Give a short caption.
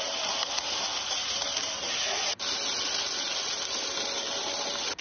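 Chicken drumsticks sizzling on a hot steel grill grate: a steady hiss that breaks off abruptly several times.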